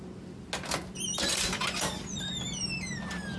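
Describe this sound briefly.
Panic-bar (push-bar) door latches clacking as the bars are pressed in and the doors released: sharp metallic clunks in a few clusters, over a steady low hum.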